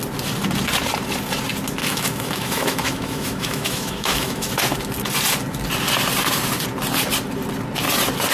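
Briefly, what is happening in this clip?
Packaging wrap crinkling and rustling as it is pulled off a bag strap.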